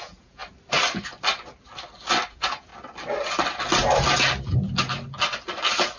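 Paper instruction sheet and plastic packaging rustling and crinkling in irregular bursts as a model railroad turnout is unpacked and handled.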